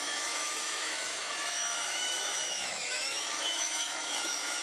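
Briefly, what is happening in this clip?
Several radio-controlled model helicopters flying overhead. Their engines and rotors whine, several pitches at once, each rising and falling continuously as the helicopters manoeuvre.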